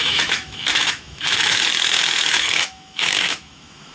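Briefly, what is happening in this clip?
Cordless impact driver hammering in short bursts as it tightens the recoil starter's mounting bolts on a Kohler XT6.5 mower engine. There are about seven runs.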